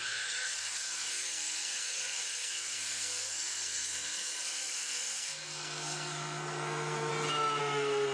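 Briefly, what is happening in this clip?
Workshop power tools in turn. First a sliding compound miter saw cutting a walnut board, a noisy hiss.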